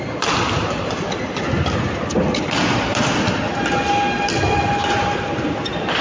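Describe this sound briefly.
Badminton rackets striking the shuttlecock during a rally.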